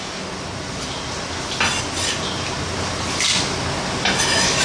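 Kitchen knife and cookware clinking and clattering in a few short sharp knocks, the loudest about three and a half seconds in, over a steady low hiss.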